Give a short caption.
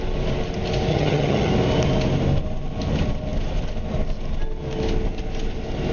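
City bus driving through town streets, heard from inside the cabin: a continuous low rumble from the drivetrain and tyres with a steady hum over it.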